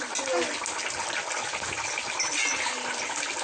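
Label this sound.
cooking fire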